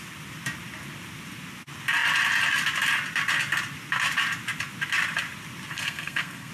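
Pecan nuts tipped from a small glass bowl, clattering into a stainless-steel baking tray. The clatter starts about one and a half seconds in as one dense spill lasting about a second, followed by several shorter spills.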